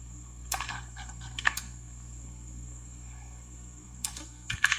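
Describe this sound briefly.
Computer keyboard keys being pressed in bursts.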